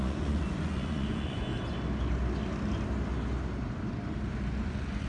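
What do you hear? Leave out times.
A vehicle engine running steadily with a low hum.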